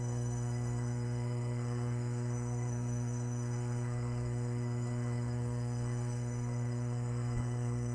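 Steady low electrical hum with a ladder of fainter higher overtones, unchanging throughout, typical of mains hum on a broadcast audio feed.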